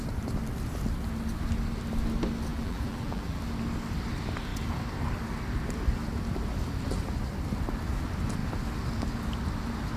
Sound effects > Other
wind and foot steps
31s wind and footsteps sound
footsteps, walking, windy